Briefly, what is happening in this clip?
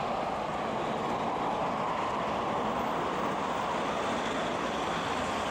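Steady street traffic noise: cars passing on a city road, a continuous rush of tyres and engines.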